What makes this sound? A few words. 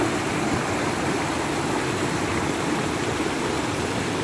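stream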